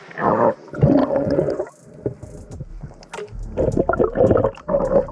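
Water sloshing and gurgling close to the microphone, in two irregular surges with scattered small clicks.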